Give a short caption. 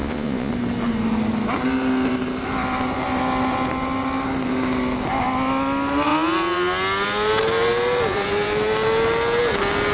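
Motorcycle engine cruising at steady speed under heavy wind noise on the microphone.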